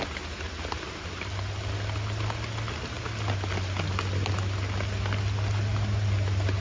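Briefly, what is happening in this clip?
Steady rain pattering on the creek and on the angler's rain-soaked clothes, with a few scattered clicks and knocks of handling.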